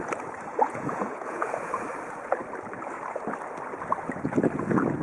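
Kayak paddles dipping into calm water: small splashes and drips from the blades over a steady wash of water, growing louder near the end.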